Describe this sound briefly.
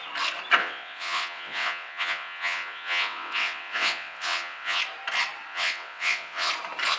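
Hand socket ratchet clicking in short repeated strokes as a bolt on the exhaust's front bracket is tightened.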